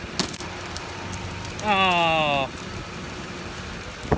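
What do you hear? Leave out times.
Tow truck's winches and engine running under load with a steady low rumble as they drag and roll a wrecked pickup in a ditch, with a few sharp crunching knocks from the pickup's body and glass.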